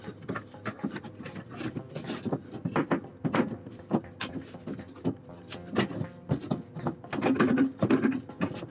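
Irregular clicks, taps and scrapes of a new heavy-duty steel leaf spring being slid and worked into its mount and bushings under a Club Car DS golf cart, with a denser run of knocks about seven and a half seconds in.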